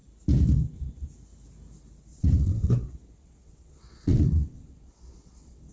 Sound effects > Objects / House appliances
FOODIngr-Samsung Galaxy Smartphone, CU Potato, Drop Nicholas Judy TDC
A potato dropping.
drop, foley, Phone-recording, potato